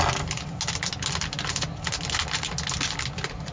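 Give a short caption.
Knife chopping ingredients on a cutting board.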